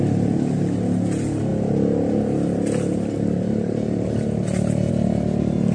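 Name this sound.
engine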